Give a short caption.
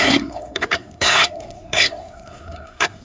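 A metal spoon scraping and stirring boiled rice and a yellow batter together in an aluminium pot.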